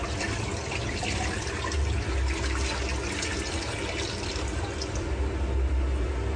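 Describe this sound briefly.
Water running and splashing in a stainless-steel sink while a metal saucepan is handled, with many small splashes and clicks.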